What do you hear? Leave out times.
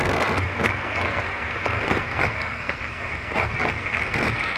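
Wind rushing over the microphone of a Derbi Terra Adventure motorcycle riding at road speed, with the bike's engine running steadily underneath.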